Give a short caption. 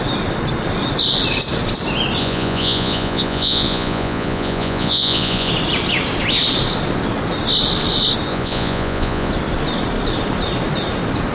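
Wind blowing through a barley field as a steady rustling noise, with swallows chirruping in short high chirps.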